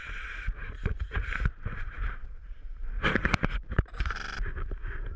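Snow tubes sliding and scraping over packed snow, with low wind rumble on the microphone and jacket fabric rubbing against it; the loudest rubbing and scraping comes in a cluster a little past the middle.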